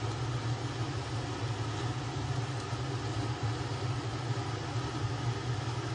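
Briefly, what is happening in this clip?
Steady low mechanical hum with an even rushing noise over it, unchanging throughout.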